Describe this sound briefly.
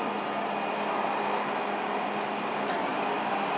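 A motor-driven machine running steadily with a hiss and a whine.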